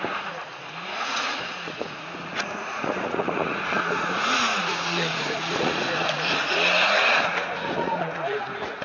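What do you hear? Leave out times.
Mitsubishi Lancer Evolution X's turbocharged four-cylinder engine revving up and falling back again and again as the car is driven hard through tight turns.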